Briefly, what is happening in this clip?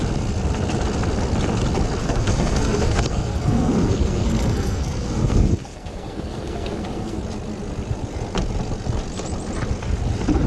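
Wind buffeting the microphone over the rolling tyre and trail noise of a mountain bike riding singletrack, with scattered clicks and rattles from the bike.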